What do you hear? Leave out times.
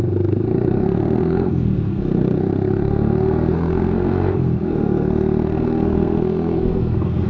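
Suzuki GSX-R150's single-cylinder engine running through a WRX GP5 full-system aftermarket exhaust while riding.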